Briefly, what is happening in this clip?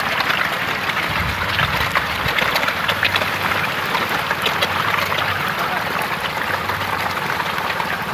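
Dense, continuous splashing and slapping of a mass of farmed catfish thrashing at the water's surface in a feeding frenzy over pellet feed.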